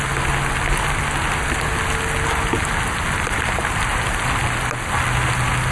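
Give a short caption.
Steady rain falling, with scattered sharp ticks of drops.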